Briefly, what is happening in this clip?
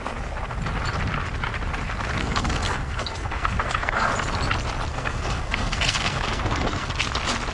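Mountain bike rattling over a rough trail.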